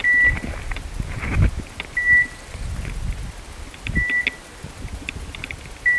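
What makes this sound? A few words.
beeper collar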